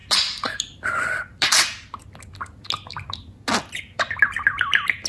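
Budgerigar chattering: a few sharp, loud clicks and short squawks, scattered small clicks, then a quick warbling run of chirps near the end.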